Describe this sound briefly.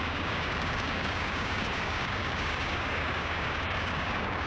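Wind rushing and buffeting over the microphone of a camera mounted on a moving motorcycle, over the steady low hum of the motorcycle's engine at cruising speed.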